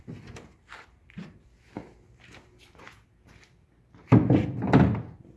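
Footsteps and light knocks as someone walks alongside a plastic pedal boat and handles it: a string of faint, irregular ticks, then a louder noise lasting about a second near the end.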